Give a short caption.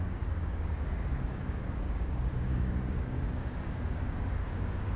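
City road traffic running steadily on rain-wet streets.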